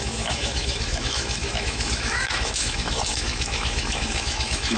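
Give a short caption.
Wooden spatula scraping a thick onion paste out of a clay bowl into a steel karahi, with a few sharp knocks of the spatula against bowl and pot.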